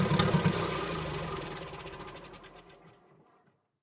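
Tractor engine running with an even beat, fading out and stopping shortly before the end.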